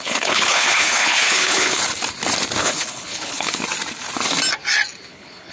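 Aluminium cooking pot and lid clinking and clattering. About half a second in there is a loud rush of noise lasting around two and a half seconds, followed by a few sharp metallic clicks.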